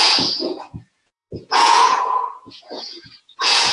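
A man breathing hard while doing mountain climbers, with three forceful exhales about two seconds apart: heavy breathing from exertion.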